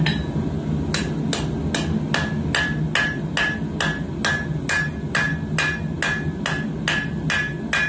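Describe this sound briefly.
Hand hammer forging a red-hot coil-spring steel knife blade on an anvil.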